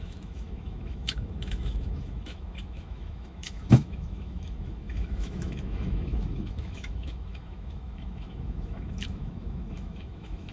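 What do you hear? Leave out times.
Close-up eating sounds: lemon pepper chicken wings being chewed.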